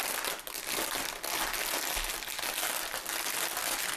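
Plastic packaging crinkling as hands handle a large clear bag packed with small resealable baggies of diamond-painting drills, an irregular run of crackles and rustles.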